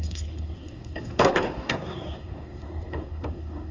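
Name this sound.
keys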